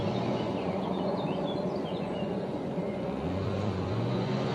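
Low steady engine hum that rises in pitch about three and a half seconds in, with a few short bird chirps in the first half.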